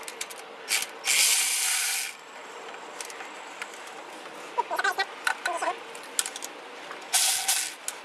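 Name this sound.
tools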